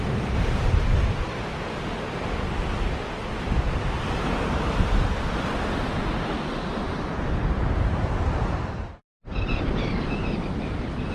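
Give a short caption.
Surf breaking and washing over granite boulders, with wind buffeting the microphone in a gusty low rumble.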